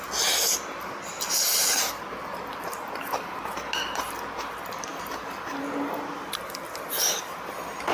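Eating noodles from a ceramic bowl with chopsticks: a few short slurps of jjajangmyeon noodles, with scattered clicks of the chopsticks against the bowl.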